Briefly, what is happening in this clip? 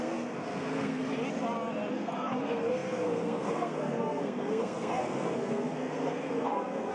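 Sprint car engines running on a dirt oval, a steady, continuous sound whose pitch wavers up and down as the car laps.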